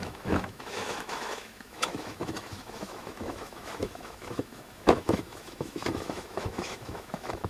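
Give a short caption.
A clear plastic bag crinkling and rustling as a CB radio wrapped in it is pulled out of its polystyrene box packing, with a few sharp knocks of the packing and box among the rustling.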